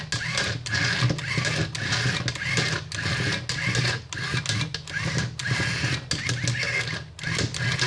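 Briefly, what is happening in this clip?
Two small yellow 48:1 plastic gear motors of a robot car whirring as it drives and turns, starting and stopping often, with many short clicks throughout.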